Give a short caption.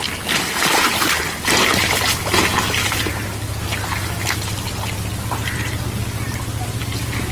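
Hands digging and groping through soft wet mud and shallow muddy water, with repeated squelches, sucks and small splashes.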